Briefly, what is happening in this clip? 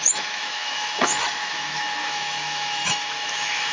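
Potato fries deep-frying in hot oil in a pan, a steady sizzle, over a steady high whine from an induction cooktop running at 2000. A few short, sharp, high chirps stand out above it.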